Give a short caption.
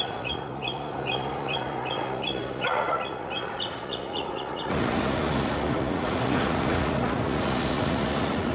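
Small birds chirping: short repeated high chirps.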